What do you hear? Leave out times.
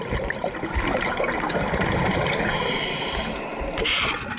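Scuba diver's regulator breathing underwater, heard through a GoPro dive housing: exhaled bubbles gurgling and rushing.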